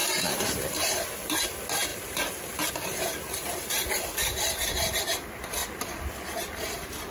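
Metal spoon stirring fish curry in a large metal pot, with repeated sharp clinks and scrapes of the spoon against the pot's sides and bottom.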